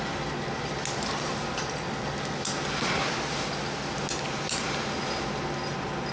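Surgical steel instruments (hemostats and a needle holder) clicking and tapping, about five sharp separate clicks spread over several seconds. A steady hum of operating-room equipment runs underneath.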